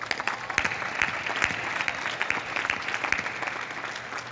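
Large crowd applauding outdoors, with one nearby person's sharp claps standing out at a steady two or so a second; the single claps stop a little after three seconds in and the applause dies away near the end.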